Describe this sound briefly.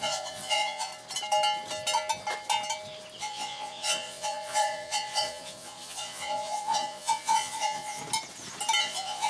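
Bells on cattle clanking irregularly as the animals shift about.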